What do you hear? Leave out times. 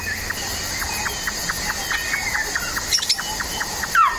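Natural bush ambience: birds chirping and calling over a steady insect chorus.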